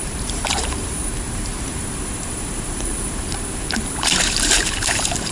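Water splashing and sloshing as a hooked fish is played at the surface: a brief splash about half a second in, then a quick run of splashes near the end.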